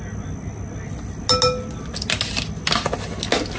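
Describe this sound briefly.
Kitchen utensils and a spice container clicking and clinking as ground spice is measured into a glass mixing bowl with a teaspoon.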